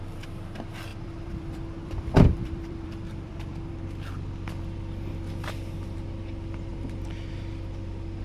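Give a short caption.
Handling noises as a Toyota Camry's trunk is released and opened.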